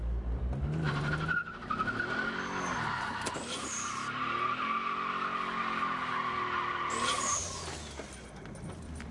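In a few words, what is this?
car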